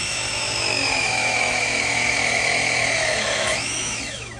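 Battery-powered press tool crimping a 3/4-inch ProPress fitting. The motor whines, and its pitch sags as the jaws close under load. Near the end it briefly jumps up in pitch and winds down as the press cycle completes.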